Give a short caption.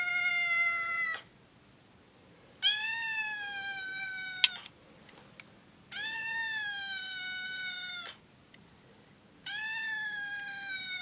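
A young kitten meowing over and over.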